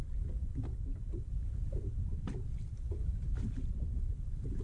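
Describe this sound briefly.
Wind buffeting the microphone in a steady low rumble, with small waves slapping against a fiberglass bass boat's hull.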